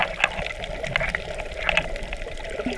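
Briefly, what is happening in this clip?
Muffled underwater sound heard through a camera held below the surface on a coral reef: a steady wash of moving water with many sharp, scattered clicks.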